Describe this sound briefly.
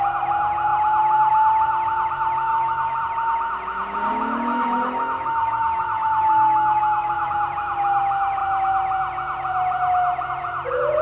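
Police car sirens.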